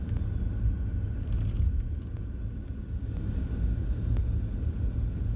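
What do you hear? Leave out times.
Steady low road and engine rumble heard from inside the cabin of a moving vehicle, with a few faint clicks.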